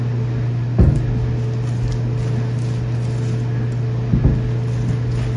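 Steady low hum of a household machine running, with two knocks, about half a second in and again near four seconds in.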